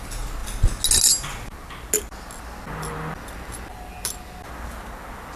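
Small metallic clicks and clinks of watch movement parts and tweezers being handled, with a dense cluster about half a second in and single light clicks after.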